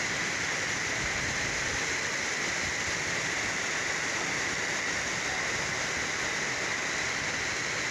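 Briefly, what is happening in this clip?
Torrential rain pouring down in a steady, dense hiss, with scattered soft knocks of drops striking close by.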